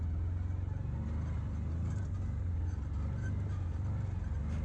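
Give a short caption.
Side-by-side UTV engine running steadily under way, heard from the cab, with a few light knocks from the rough trail.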